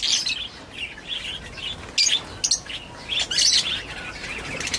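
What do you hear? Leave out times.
Small aviary birds, budgerigars, lovebirds and finches, chirping and chattering in quick, repeated bursts.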